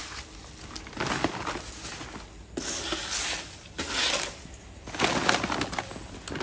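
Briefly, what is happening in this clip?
Dry leaves and litter rustling and crackling in short, irregular bursts as they are scooped by hand into a plastic dustpan and pushed into a woven plastic sack.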